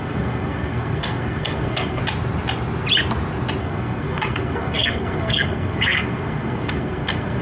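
Pet budgerigars chirping in their cage: scattered short chirps and clicks, with four louder, squawky chirps in the middle, over a steady low hum.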